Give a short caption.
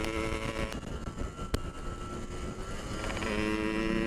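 Two-stroke Yamaha motorcycle engine under way.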